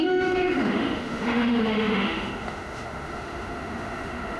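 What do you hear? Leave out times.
An E233 series electric commuter train runs through the station at speed without stopping. Its running noise.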